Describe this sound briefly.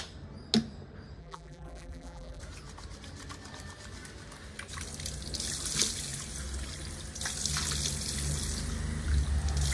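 Water running from a tap into a washbasin.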